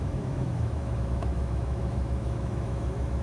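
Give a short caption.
City bus in motion, heard from inside the passenger cabin.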